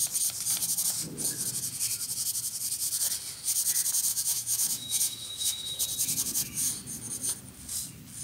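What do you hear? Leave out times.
Pencil sketching on paper: repeated short scratchy strokes.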